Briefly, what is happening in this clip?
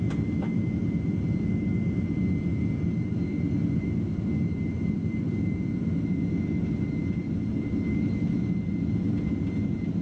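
Boeing 767-400's GE CF6 jet engines at high thrust, heard from inside the cabin: a steady high fan whine over a deep, even rumble. The whine has just risen to pitch as the engines spool up, and the airliner accelerates on its takeoff roll.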